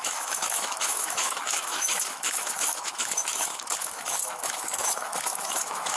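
Brisk footsteps crunching on gravel, heard close up on a body-worn camera, with irregular sharp crunches at walking pace.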